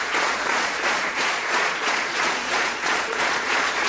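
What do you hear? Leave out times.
Theatre audience applauding loudly and steadily.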